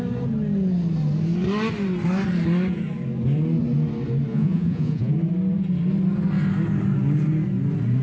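Autocross cars racing, their engines revving hard, the pitch climbing and dropping again and again.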